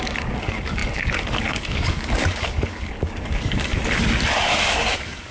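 Wind buffeting the microphone during a bicycle ride, with scattered clicks and rattles and a louder rush of noise about three and a half seconds in.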